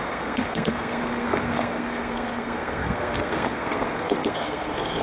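Light clicks and taps of a small ceramic dish against the rim of a cast-iron teapot's metal infuser as dried herbs are tipped in, the loudest tap about four seconds in with a brief ring.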